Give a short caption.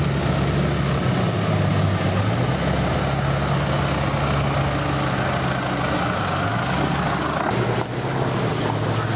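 UAZ 469 off-road vehicle engine running at changing revs, its pitch stepping up and down.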